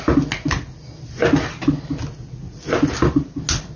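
A kitchen knife slicing through lean raw beef and knocking against a wooden cutting board. The knocks are short and irregular, about a dozen of them.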